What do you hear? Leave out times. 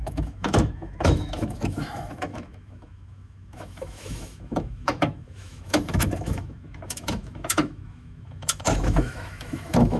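Plastic interior trim panel in a Shelby GT350R's rear seat area being pulled and worked loose by hand, giving a run of sharp, irregular clicks and knocks of plastic and its retaining clips.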